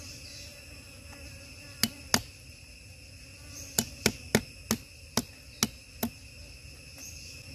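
A cleaver striking a chopping board in nine sharp knocks: two a few tenths of a second apart, then a run of seven about every half second. Crickets and other insects chirr steadily behind.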